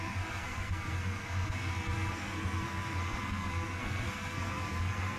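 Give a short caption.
Off-road dirt bike engine running hard at speed, heard from on board the bike, over a constant rush of noise.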